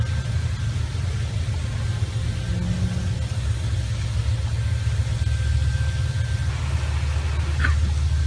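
Steady low rumble with no speech, a little stronger in the second half, and a brief high chirp about seven and a half seconds in.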